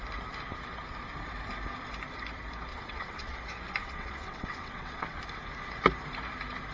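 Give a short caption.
Low steady rumble of a fire truck's engine heard inside the cab as the truck rolls slowly.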